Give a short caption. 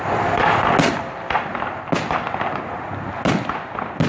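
Aerial fireworks bursting.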